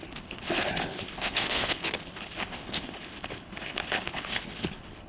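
Dry grass, fir needles and twigs rustling and crackling as a hand parts them and pulls up a porcino mushroom, with a sharp crack just under a second in and a few more snaps later.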